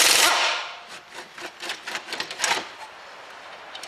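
Pneumatic impact wrench hammering briefly on a brake caliper carrier bolt, undoing it, then a scatter of light metallic clicks and rattles as the loose bolt and socket are handled.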